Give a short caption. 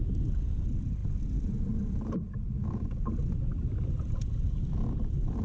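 Wind buffeting the microphone with a steady low rumble, over water washing against a kayak hull.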